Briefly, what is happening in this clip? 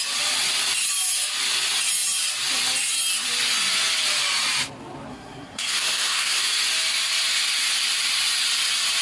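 Wood being sawn.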